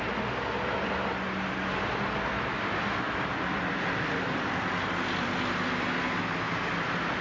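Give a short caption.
Urban road traffic with buses and cars running, a steady wash of engine rumble and tyre noise.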